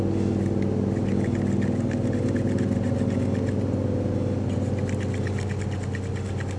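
A knife whittling a green twig, a run of faint quick scraping ticks as shavings come off. Under it runs a steady low engine-like drone.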